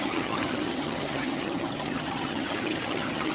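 Steady rush and lapping of river water close to the microphone, with a low steady hum underneath.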